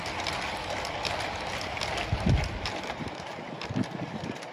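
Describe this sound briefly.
G scale model trains running on garden-railway track: a steady rumble and whir of wheels and motors, dotted with frequent light clicks.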